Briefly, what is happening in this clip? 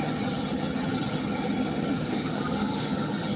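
Bell Boeing V-22 Osprey's two Rolls-Royce T406 turboshaft engines and proprotors running steadily during engine warm-up, loud throughout.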